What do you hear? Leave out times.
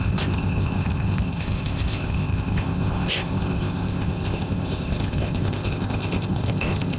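High-performance powerboat's engines rumbling steadily at idle as the boat creeps along at slow speed.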